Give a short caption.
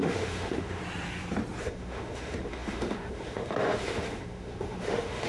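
Cardboard shipping box being opened by hand: flaps rustling and scraping, with several sharp knocks as the box and the flat cardboard box inside it are handled and lifted out. A faint steady low hum runs underneath.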